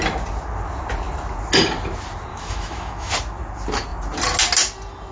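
A few sharp metallic clanks and knocks from a black iron pipe tee and tools being set in a bench vise, the loudest about one and a half seconds in and two close together near the end, over a low steady hum.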